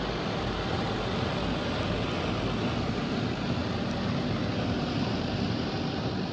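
Soft-cloth brushes of a WashWorld Profile MAX automatic car wash scrubbing over the car while water sprays, heard from inside the car: a steady, dense rush of noise over a low rumble.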